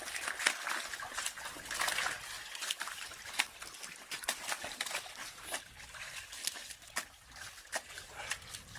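Live carp flopping on a wet tarp and in shallow water: scattered wet slaps and splashes, with water trickling.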